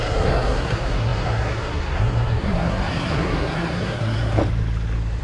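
Small waves washing onto a sandy beach, with wind buffeting the microphone as a steady low rumble.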